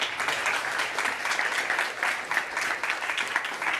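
Small audience applauding: dense, steady hand clapping that starts abruptly and carries on throughout.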